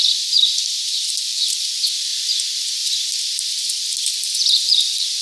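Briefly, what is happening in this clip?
European greenfinch cracking sunflower seeds, giving scattered sharp clicks, over many short, high chirps of small birds.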